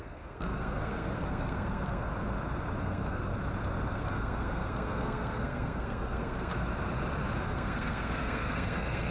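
Steady city street noise of passing traffic, with wind buffeting the microphone. It starts abruptly under half a second in.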